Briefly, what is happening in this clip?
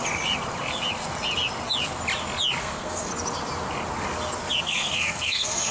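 Purple martins chirping and chattering at their colony: many short, quick, falling calls overlapping one another.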